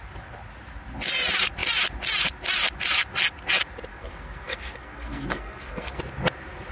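Cordless power tool running a nut onto the damper fork mounting bolt in a quick series of about seven short trigger bursts, the first the longest. A couple of faint knocks follow near the end.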